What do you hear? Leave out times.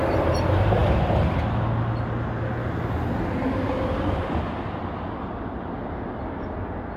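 Steady interstate highway traffic: a continuous rush of vehicles passing.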